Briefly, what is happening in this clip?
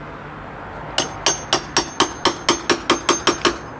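Hammer tapping a copper nail into a chimney's mortar joint to hold the lead flashing in: sharp metallic taps with a slight ring. First comes a single tap.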